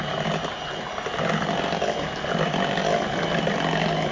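Electric hand mixer running steadily, its beaters whisking raw eggs, milk and maple syrup in a stainless steel bowl.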